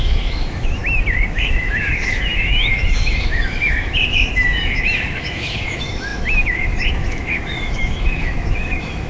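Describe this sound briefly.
Several birds chirping and singing in a continuous chorus of quick trills and short rising and falling calls, over a low steady rumble.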